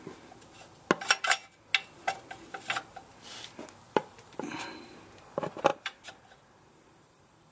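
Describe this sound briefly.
Wrench clinking and clicking against a newly fitted oxygen sensor and the surrounding exhaust hardware as the sensor is snugged down. The metallic taps and scrapes are irregular.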